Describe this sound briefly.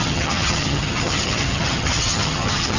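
Long freight train of open-top wagons rolling slowly through a station, with a steady rumble and the clickety-clack of wheels over rail joints and points. The track is in poor condition, which makes the passing trains loud.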